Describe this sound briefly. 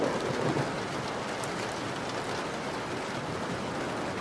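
Steady rain falling.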